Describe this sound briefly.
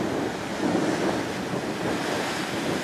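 Ocean waves breaking and washing over a rock shelf.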